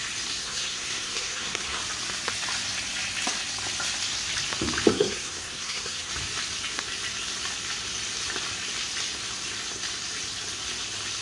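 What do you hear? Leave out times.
Floured tarpon pieces frying in oil in a pan: a steady sizzle and crackle.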